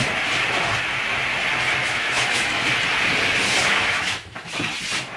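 IKEA Hemnes daybed being dragged across a wooden floor, a steady scraping rumble that breaks off briefly about four seconds in and then starts again.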